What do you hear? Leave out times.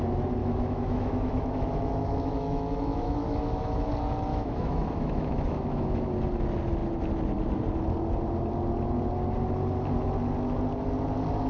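SK Modified's V8 engine at racing speed, heard close from on the car.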